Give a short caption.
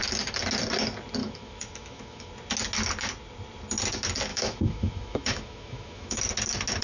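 Plastic balls clattering and rattling through a K'nex ball machine's plastic track and parts, in repeated bursts of clicking separated by short pauses, over a faint steady hum.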